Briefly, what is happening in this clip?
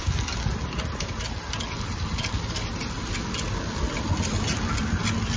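Takoyaki batter sizzling in a multi-row takoyaki griddle, with light clicks and scrapes of a metal pick against the plate as the balls are turned.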